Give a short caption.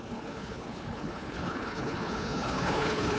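Tze-Chiang express push-pull train running through the station at speed without stopping.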